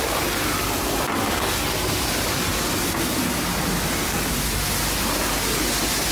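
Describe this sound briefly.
Steady rushing hiss of running self-serve car wash spray equipment, with a few sharp taps.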